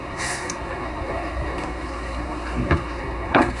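A person chewing a mouthful of soft, saucy chili and hot dog, with faint wet mouth sounds. A single sharp click comes about three and a half seconds in.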